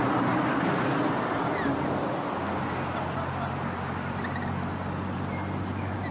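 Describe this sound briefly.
Road traffic.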